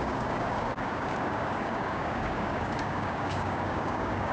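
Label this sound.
traffic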